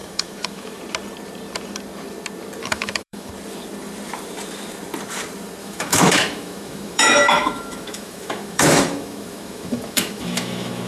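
A glass Pyrex measuring cup being set into a MicroFridge microwave and the door shut: three loud knocks over a few seconds, then a few clicks as the timer dial is turned. Near the end the microwave starts running with a steady low hum.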